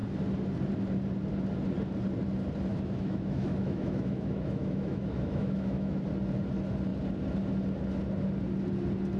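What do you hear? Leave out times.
Cabin sound of a Boeing 787-9's General Electric GEnx engines at takeoff thrust through the takeoff roll and initial climb: a loud, steady rumble with a constant low hum.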